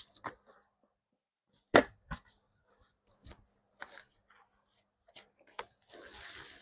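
HJC F70 full-face motorcycle helmet being put on and adjusted by hand: a quick cluster of clicks and rattles at the chin strap, then scattered knocks and scrapes, and a steady rubbing hiss near the end as hands press the shell and padding.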